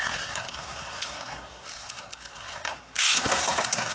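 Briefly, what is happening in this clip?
Beyblade Burst Surge spinning tops on a plastic stadium: one top whirs steadily on the plastic.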